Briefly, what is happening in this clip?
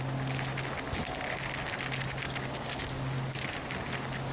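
Quick, irregular crisp clicking and crackling of sunflower seed shells as a chipmunk grabs seeds off a rock and stuffs them into its cheeks.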